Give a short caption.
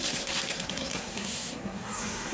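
Paper burger wrapper crinkling and rustling as it is peeled open by hand.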